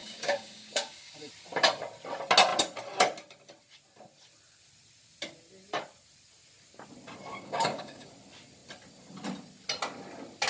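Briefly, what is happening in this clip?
Knocks and clanks of a log being shifted on the steel bed of a Wood-Mizer LT15 band sawmill.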